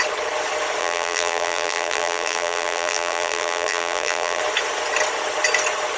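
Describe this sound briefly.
Scrubbing and clinking on a stainless-steel wok range.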